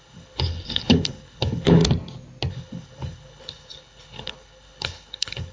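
Cardboard retail box of a portable hard drive being handled and set down on a desk: a cluster of knocks with one loud thunk about one and a half seconds in, then a few light taps.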